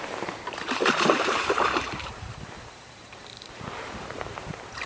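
Water splashing and sloshing at the surface as a bass is hooked and fought on a spinning rod. It comes in two bouts, the louder one a second or two in and another building near the end.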